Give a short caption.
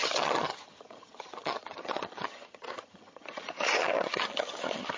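Cardboard toy box being handled and turned over on carpet.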